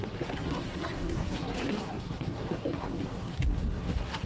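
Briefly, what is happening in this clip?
Wind buffeting the microphone, a loud, uneven rumble, with scattered short knocks and rustles of handling.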